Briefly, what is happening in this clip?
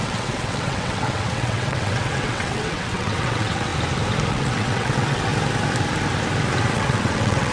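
Steady rain falling through the tree foliage, with scattered sharper drips.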